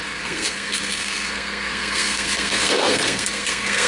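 Raccoon pawing and scratching at a glass door: light taps, then a louder scrape about three seconds in.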